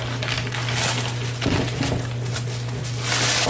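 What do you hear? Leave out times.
White butcher paper crinkling and rustling as a wrapped package of meat is opened and handled by hand, with a few sharp knocks as the ribs and package meet the countertop.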